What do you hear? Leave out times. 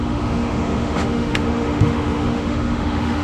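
Outdoor heat pump condensing units running: a steady compressor hum with fixed tones over the rush of the condenser fan.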